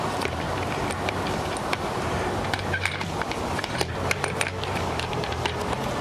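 Copper grounding wire being threaded through a hole in a black plastic cover: scattered small clicks and scrapes of wire and plastic being handled, over a steady background hum.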